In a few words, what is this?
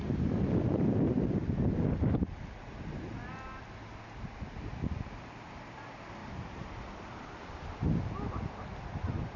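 wind noise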